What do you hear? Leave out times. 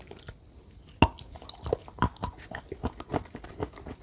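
Close-up chewing and crunching of chunks of chalk coated in wet clay, with irregular crisp crunches and snaps.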